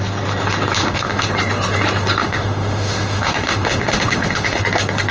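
Wooden stirring stick clicking and scraping against the inside of a small plastic cup while mixing a drop of blue pigment into silicone paint, with a quicker run of clicks in the second half.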